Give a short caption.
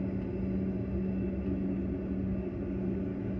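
Steady cabin drone inside a Mitsubishi CRJ-200 regional jet taxiing, from its two rear-mounted GE CF34 turbofans at taxi power, with a low rumble underneath and a few faint clicks.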